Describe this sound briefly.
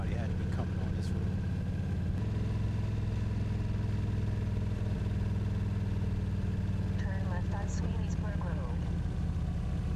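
Yamaha V Star 1300's V-twin engine running under way at steady road speed, heard from the rider's seat. Its note shifts in pitch a few times as the speed changes.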